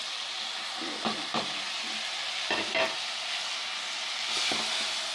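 Potatoes and capsicum frying in masala in a pan with a steady sizzle, stirred with a spoon that scrapes and clicks against the pan a few times in the first half.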